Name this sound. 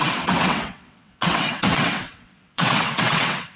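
punching bag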